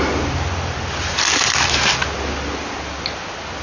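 A brief crinkle of a plastic bag being handled, lasting under a second, about a second in.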